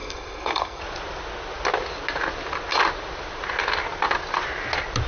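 Irregular light clicks and taps of walnut kernels and a small knife handled over an aluminium tray, as walnut halves are strung onto thread for köme. The sharpest tap comes about three seconds in.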